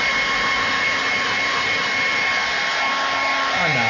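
Handheld electric hair dryer running steadily: an even rush of blown air with a thin, steady high whine from its motor.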